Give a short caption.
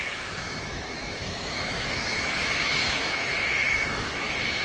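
Mitsubishi F-2A fighter's single F110 turbofan running at taxi power: a steady jet whine over a low rumble.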